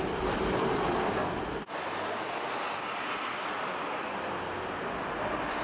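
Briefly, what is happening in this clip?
Busy city street traffic: car and bus engines and tyres, with trams passing.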